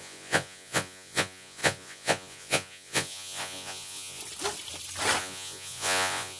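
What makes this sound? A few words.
wood chopping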